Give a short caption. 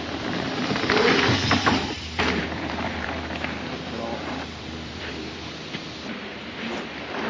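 Mountain bike riding over rough trail: tyres on dirt and roots with repeated knocks and chain and frame rattles over bumps, and wind noise on the microphone.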